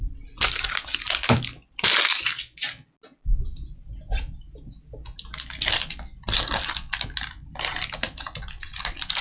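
A trading-card pack's plastic wrapper torn open and crinkled by hand, with cards rustling and sliding against each other: an irregular run of short crackles.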